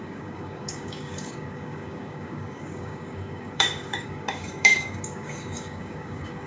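A metal spoon clinks and scrapes against a stainless-steel tumbler and a bowl while thick semolina batter is spooned in. There are a few sharp clinks in the second half, the loudest about five seconds in, over a steady low hum.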